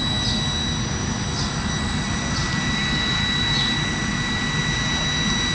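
A passenger train of UIC-X coaches standing at a platform: a steady low rumble with a steady high-pitched whine over it, and faint high chirps recurring about once a second.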